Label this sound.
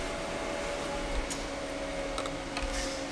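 TIG welder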